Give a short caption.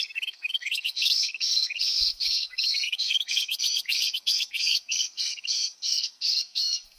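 Ruby-throated bulbul (kutilang emas) giving a dense, unbroken stream of rapid, shrill distress calls of the kind a bulbul makes when pinned or held, a recording used as a lure for small birds. There are a few faint low thumps under the calls.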